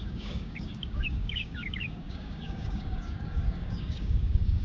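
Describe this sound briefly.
Outdoor birdsong: many short chirps from small birds throughout.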